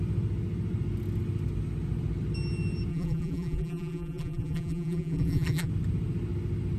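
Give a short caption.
Steady low machine rumble and hum, with scattered sharp clicks of tools and metal parts being handled on an opened-up engine head.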